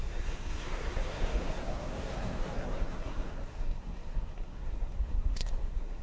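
Wind buffeting the microphone over the wash of surf breaking on a beach, with one short crackle about five and a half seconds in.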